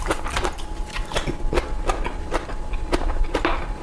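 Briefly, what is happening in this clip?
Close-miked chewing and biting of raw tomato slices sprinkled with stevia: mouth sounds with many small clicks.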